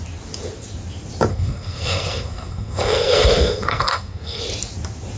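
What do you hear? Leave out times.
Handling noises around an open clarinet hard case: a scattered series of light, sharp clicks at irregular intervals.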